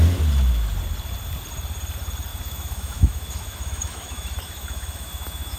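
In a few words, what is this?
jeep engine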